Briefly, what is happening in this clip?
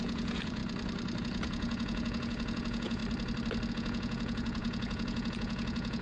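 Mercury outboard motor idling steadily, an even low hum, with a few light clicks over it.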